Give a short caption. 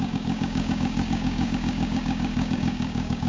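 Saito FG-33R3 three-cylinder radial engine of a large RC model biplane running steadily in flight with a regular pulsing beat.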